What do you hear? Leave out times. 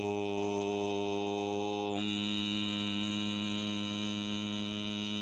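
A man chanting one long, low Om.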